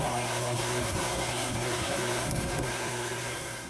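A boat motor running steadily under way, with wind on the microphone; it fades out at the end.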